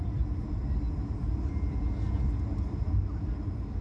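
Airbus A220 cabin noise during the landing roll-out: a steady low rumble from the wheels on the runway and the rushing air, with a steady hum over it.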